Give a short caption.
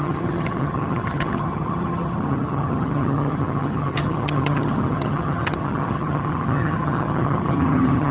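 Automatic car wash running: soft-cloth brush strips slapping and sweeping across a wet vehicle amid spraying water. It makes a steady rushing with scattered sharp slaps.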